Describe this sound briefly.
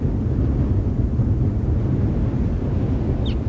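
Steady low rumble of wind and surf on a beach, with short high bird calls.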